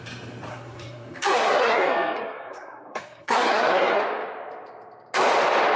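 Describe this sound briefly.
Handgun fired slowly at an indoor range.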